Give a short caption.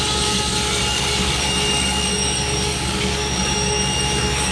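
Table saw running with no cut, the blade spinning freely.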